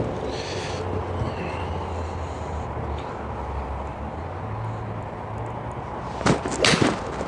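Callaway XR Pro iron striking a golf ball off a hitting mat: one sharp crack about six and a half seconds in, just after a softer click.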